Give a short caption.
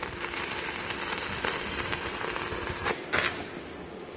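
Electric arc welding on a steel plate.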